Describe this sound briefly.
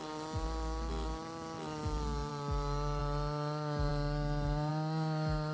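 A 60 cc two-stroke petrol chainsaw with a 28-inch bar runs at full throttle, cutting through a thick log.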